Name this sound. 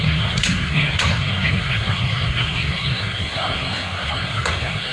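ambience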